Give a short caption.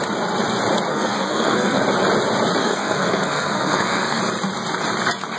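A 1¼-horsepower garbage disposal running steadily, churning and circulating margarita mix through a return feed as ice goes in.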